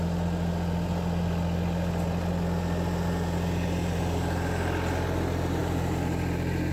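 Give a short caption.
Solis 26 compact tractor's diesel engine running at a steady speed while the tractor works a front snow plough.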